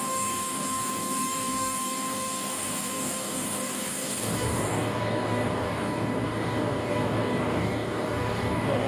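Steady hum and hiss of running compressor plant machinery, with a few steady tones. About four and a half seconds in, the sound changes: the high hiss drops away and a lower hum takes over.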